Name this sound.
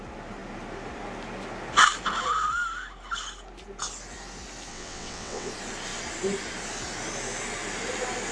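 dental suction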